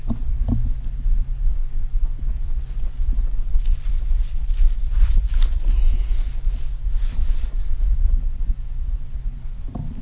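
Wind buffeting the microphone: a loud, gusty low rumble that rises and falls unevenly, with a few faint clicks of handling.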